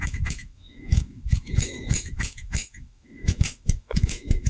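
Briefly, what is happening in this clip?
Scissors snipping close to the microphone.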